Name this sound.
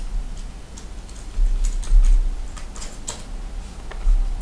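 computer keyboard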